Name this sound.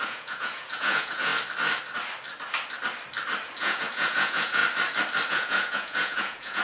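spray bottle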